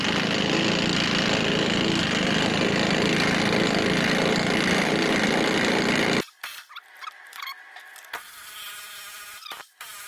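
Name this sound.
impact wrench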